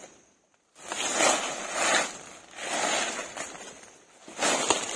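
Dry leaves and undergrowth rustling and crackling as a person pushes through forest brush and steps on leaf litter, in several uneven swells. The sound drops out briefly near the start.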